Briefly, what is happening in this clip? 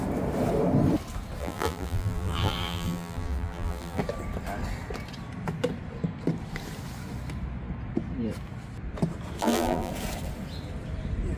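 Scattered knocks, scrapes and gravel crunching as a heat pump's outdoor unit is pushed into place on its plastic pad and levelled on its riser feet.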